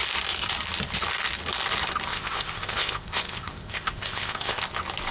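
Small clear plastic bags of diamond-painting drills crinkling and rustling in irregular bursts as hands shuffle through them.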